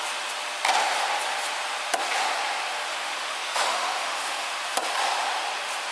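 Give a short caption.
Tennis rally on a hard court.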